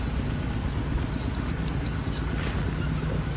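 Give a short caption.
Several short, high-pitched chirping calls, many falling in pitch, scattered over a steady low hum of outdoor background noise.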